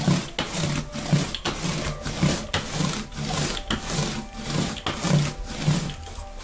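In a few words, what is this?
plate wiping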